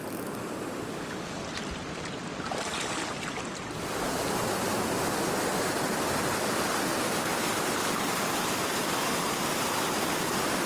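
Steady rush of a mountain trout stream's flowing water, growing louder and fuller about three and a half seconds in.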